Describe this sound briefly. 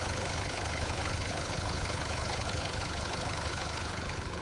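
SsangYong Korando's common-rail diesel engine idling steadily, heard close up with the hood open.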